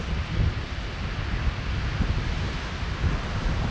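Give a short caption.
Wind buffeting the camera microphone: a rough, rumbling noise that swells and dips in gusts.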